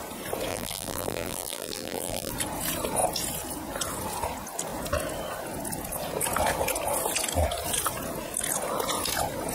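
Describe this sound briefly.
Chewing and small mouth clicks from people eating rice and curry with their hands, many short clicks and crunches scattered throughout at a low level.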